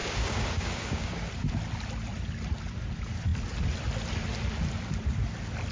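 Small waves lapping and washing over rounded shoreline stones, with wind buffeting the microphone in gusts.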